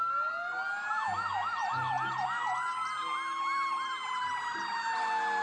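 Several fire engine sirens sounding at once: a slow wail that rises and then falls away, overlapped by a fast yelp sweeping up and down several times a second.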